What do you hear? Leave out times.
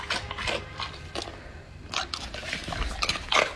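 Golden retriever chewing a crispy puffed rice cracker.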